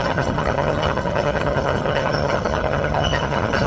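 Case CX130B tracked excavator's diesel engine running steadily, with irregular low knocks and clanks from the machine.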